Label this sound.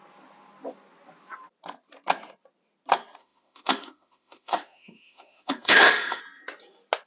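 nail gun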